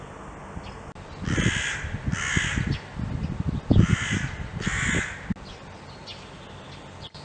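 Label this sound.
crow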